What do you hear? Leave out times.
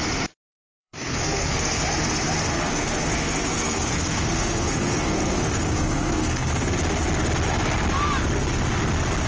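Los Angeles County Fire Department Black Hawk-type helicopter running on the pad with its main rotor turning at power, building toward lift-off.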